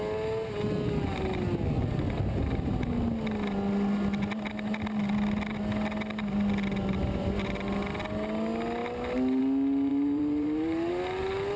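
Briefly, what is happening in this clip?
Suzuki sport motorcycle engine heard from on board, the pitch holding steady.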